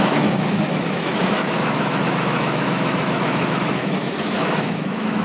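Cummins diesel engine of an MSRTC bus running steadily, heard from inside the bus. A few brief hissing swells rise over the engine hum.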